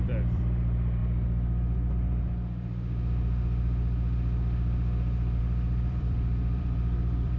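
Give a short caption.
Narrowboat's diesel engine running steadily as the boat cruises along the canal.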